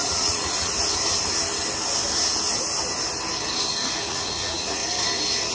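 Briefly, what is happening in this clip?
Sawmill band saw running steadily with its blade ripping lengthwise through a long timber plank as workers feed it through: a continuous hiss over a steady motor hum.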